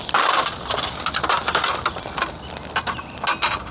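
Wire grill basket clanking down onto a metal sheet pan, a loud clank about a third of a second in, then a string of rattles, clinks and scrapes of wire on metal as it is settled on the pan.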